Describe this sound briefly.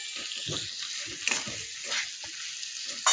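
Cluster beans frying in oil and masala in a metal kadhai, giving a steady sizzle.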